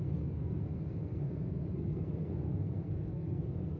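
Steady low rumble of a jet airliner's engines and rushing air, heard inside the passenger cabin during the climb after takeoff.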